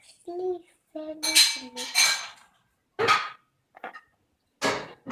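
A toddler making wordless vocal sounds: a couple of short pitched calls, then several sharp, breathy bursts, the last three in quick succession near the end.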